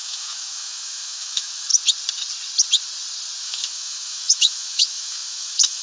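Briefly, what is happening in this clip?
Small songbirds chirping: short, high calls scattered irregularly, several in quick pairs.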